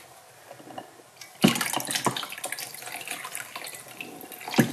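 Water poured from a bottle over a large ice ball in a bowl of water, trickling and dripping, with a few sharp clicks: the loudest about one and a half seconds in, another soon after and one near the end.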